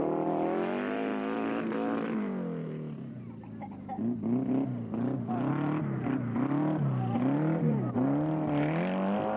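Small Fiat 500 race car's engine revving hard. Its pitch climbs and falls, eases off about two and a half seconds in, then rises and drops in quick repeated surges as the throttle is worked on and off.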